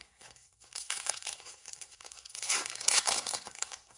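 Foil trading card pack being torn open and crinkled by hand: a dense crackle that starts about a second in and is loudest a little past the middle.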